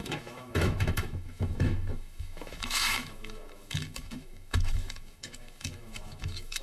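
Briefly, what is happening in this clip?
Trading cards and card packs handled by hand: scattered taps and clicks as cards are set down and squared.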